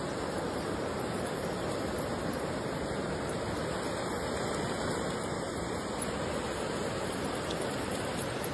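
Ocean surf breaking on a beach, a steady, unbroken rushing noise.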